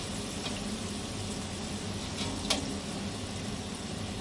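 Potato slices frying in hot oil in a wok, a steady sizzle, with one sharp click a little under three seconds in.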